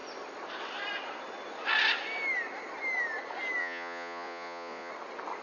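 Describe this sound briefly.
A chorus of wild birds calling.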